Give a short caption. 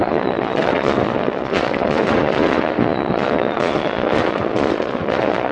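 Many fireworks going off across a town at once: a continuous rumble of distant bangs and crackles.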